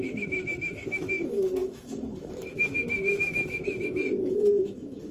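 Buchón pouter pigeons cooing in a loft, a steady low wavering chorus. A high trill of rapid pulses sounds twice over it, each about a second and a half long.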